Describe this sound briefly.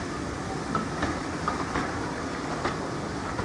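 A GWR 64xx 0-6-0 pannier tank steam locomotive working a passenger train past.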